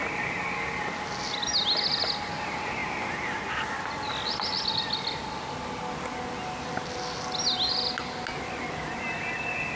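A songbird singing a short phrase of quick high notes, repeated about every three seconds over a faint steady background hum. Two sharp clicks close together, about three-quarters of the way through, are the loudest sounds.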